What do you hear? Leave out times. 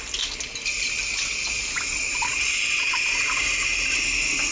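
Tap water running through a hose into a small stainless steel jug, filling it. A few light knocks as it starts.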